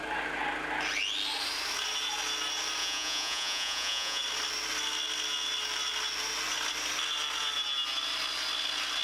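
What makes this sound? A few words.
hoof grinder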